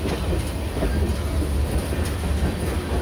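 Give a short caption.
Freight train cars (tank cars, boxcars and covered hoppers) rolling past close by: a steady, heavy rumble of steel wheels on rail with occasional clacks over the rail joints.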